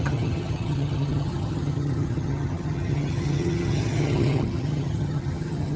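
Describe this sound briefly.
Engines of a pack of dirt-track race cars running together, a loud, steady mix of many engines through the whole stretch.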